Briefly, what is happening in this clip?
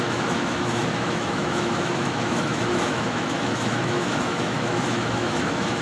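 Cottonseed oil mill machinery running steadily: a continuous mechanical noise with a steady hum.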